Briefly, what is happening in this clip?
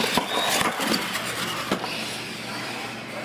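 Radio-controlled monster trucks running on a concrete floor: a steady motor whine and tyre noise.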